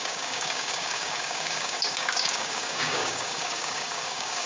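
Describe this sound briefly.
Sabudana-and-potato pakoras deep-frying in hot oil in a kadhai: a steady sizzle with a few sharp crackles and pops.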